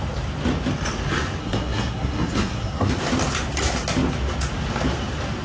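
Lorenz Crunchips ridge-cut potato crisps being chewed: faint, irregular crunches and crackles, a slightly louder one just after the start.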